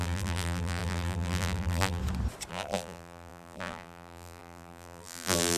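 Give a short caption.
Crumpled paper packing rustling and crackling as a cardboard box is unpacked.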